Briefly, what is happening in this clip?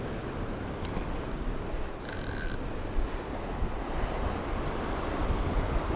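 Strong wind buffeting the microphone over the steady rush of rough surf breaking below a pier.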